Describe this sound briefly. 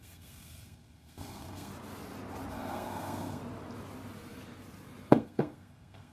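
A cloth rag rubbing Danish oil into bare wood in quick back-and-forth strokes.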